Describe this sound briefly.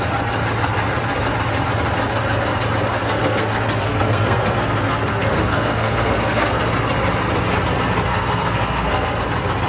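Horizontal milling machine running, its gear cutter cutting teeth into a gunmetal worm wheel: a steady machine drone with a fast, even chatter from the cut.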